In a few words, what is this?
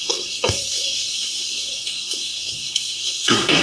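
cooking pot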